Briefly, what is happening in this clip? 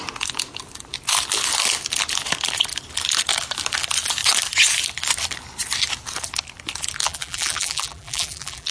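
Foil wrapper of a Pokémon trading card booster pack being torn open and crinkled in the hands.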